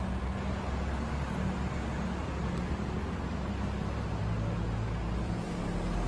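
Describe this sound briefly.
Steady city street traffic noise: a continuous low rumble of passing vehicles under a broad hiss.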